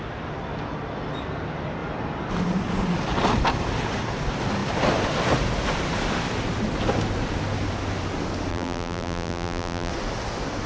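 Water rushing and splashing as a center-console boat with four outboard motors runs fast through choppy inlet water, with several louder splashes from the hull and wake. A steady low engine drone comes in over the last few seconds.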